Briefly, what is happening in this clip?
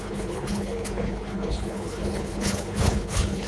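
Chef's knife sawing down through a pineapple on a chopping board, a string of short rasping strokes. A steady low hum runs underneath.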